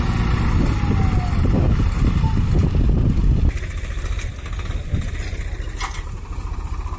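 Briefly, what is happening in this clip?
Diesel tractor engines working hard under a heavy load of sugarcane on a trolley, revving.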